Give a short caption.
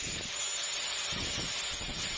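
Electric angle grinder running with a steady high whine while the broken tip of steel cutting pliers is ground against its abrasive disc to reshape it to a point.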